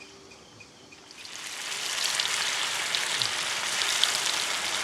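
Bread rolls deep-frying in a wok of hot oil, a dense sizzle full of small crackles. It swells in about a second in and fades out near the end.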